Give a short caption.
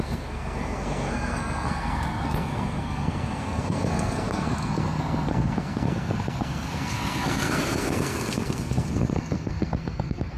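Outdoor background noise.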